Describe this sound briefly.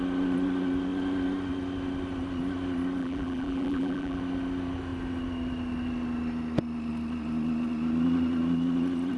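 Triumph Tiger 800 XCx's three-cylinder engine running under way on a dirt road.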